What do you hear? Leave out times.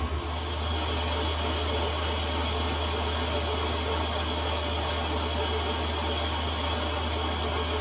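Metal lathe running steadily with a low hum.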